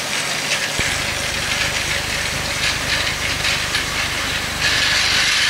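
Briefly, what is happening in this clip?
Battery-powered Plarail toy train running on plastic spiral track: its small motor and gearbox running, with rapid, irregular clicking of the wheels over the track joints.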